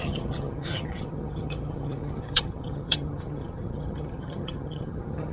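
Someone chewing a taco with closed mouth, giving a few scattered wet mouth clicks and smacks, over a steady low hum in a car's cabin.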